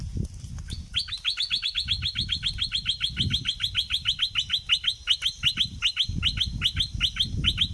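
A bulbul calling a fast trill of sharp, downward-sweeping notes, about seven a second, lasting some seven seconds, with a low rumbling noise underneath.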